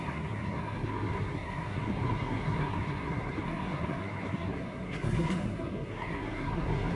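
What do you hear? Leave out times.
Truck engine running and tyres on worn asphalt, heard from inside the cab as a steady rumble.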